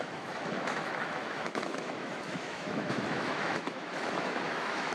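Street fireworks going off without a break: a dense crackle of many small sharp bangs.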